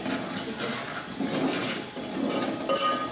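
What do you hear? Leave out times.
A spoon stirring and scraping a thick spice paste around a metal cooking pot.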